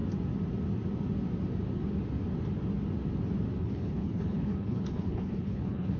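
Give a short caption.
Cabin noise of a Boeing 787-8 Dreamliner on approach, heard at a window seat over the wing: a steady low rush of airflow and engine noise, with a faint steady high whine on top.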